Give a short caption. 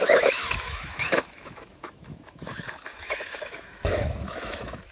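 RC off-road truggy driving over dirt and gravel in bursts: the motor and gears whine up and down with the throttle, and the tyres scrabble and knock over the ground.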